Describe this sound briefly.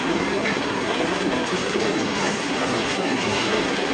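Freight cars rolling past close by.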